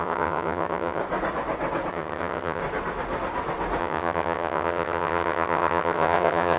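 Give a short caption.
Dapol O gauge Terrier model locomotive running with a train of freight wagons on Peco set track: a steady motor whir with rapid clicking of the wheels on the rails, growing louder and softer as the train comes round the curve.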